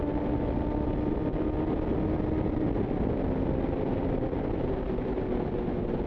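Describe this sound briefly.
Yamaha FZ1's inline-four engine under way, with wind rushing over the microphone.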